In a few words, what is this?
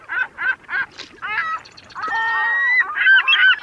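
bird flock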